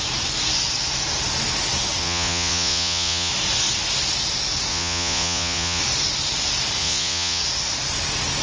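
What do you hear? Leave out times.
Compressed-air paint spray gun hissing steadily.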